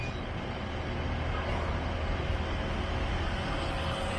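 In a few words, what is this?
train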